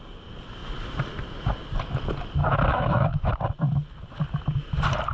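Sea water splashing and churning close to the microphone in the surf, with irregular low rumbling and a louder rush of water about two and a half seconds in.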